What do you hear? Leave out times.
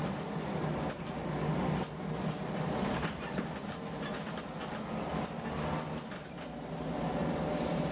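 A Scania L94UB bus's five-cylinder diesel engine and ZF automatic gearbox, heard from inside the saloon while under way, the engine note rising and falling through the gears. Frequent rattles and knocks come from the bodywork and fittings. The engine is one the uploader calls a bit rough.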